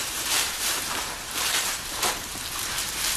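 Plastic bag crinkling and rustling in irregular bursts as a wrapped statue body is handled and pulled out of its packing.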